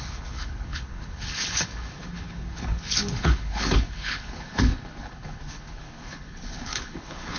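Large cardboard shipping carton being handled: rustling with three loud thumps in the middle, about half a second to a second apart.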